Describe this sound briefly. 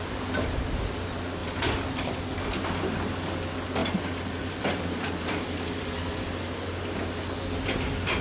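Hydraulic excavators' diesel engines running steadily, with scattered sharp clacks as an excavator bucket loads sand and stones into a dump truck bed.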